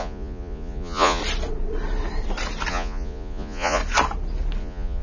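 A plastering tool scraping across fresh wall plaster in four strokes, about one every second and a quarter, smoothing out a seam and a lump in the coat.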